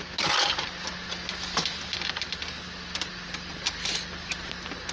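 Plastic interior trim of a Land Rover L322's centre console being handled during dashboard removal: a brief loud scraping noise just under half a second in, then scattered light clicks and ticks of the plastic panels over a steady low hum.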